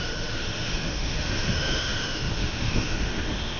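Electric dog grooming clippers, just fitted with a 5F blade, running with a steady buzz.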